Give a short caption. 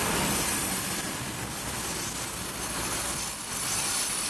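Flåmsbana passenger train, hauled by an NSB El 17 electric locomotive, rolling slowly past on the rails: steady wheel and running-gear rumble of the locomotive and carriages.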